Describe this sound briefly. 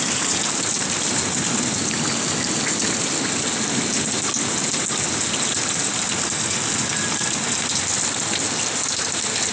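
Rain from a thunderstorm falling steadily, with many individual drops ticking sharply close by.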